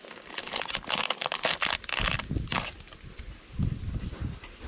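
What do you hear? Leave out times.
A knife and hands working on a wooden stingless-bee hive: many clicks and crackles as the sticky propolis seal between the honey super and the box below is cut and pried apart, with duller wooden knocks and handling thumps as the box is worked loose and lifted off.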